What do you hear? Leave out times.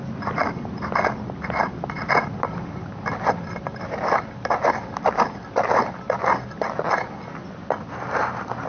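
A red-handled metal hand digger scraping and chopping into stony dirt around a buried can, in a quick, irregular series of scrapes and crunches.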